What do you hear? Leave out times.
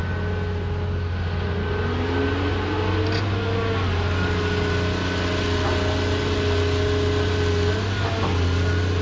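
CAT 330 hydraulic excavator's diesel engine running steadily under load: a low drone with a whine that slides up and down in pitch, and a couple of short knocks.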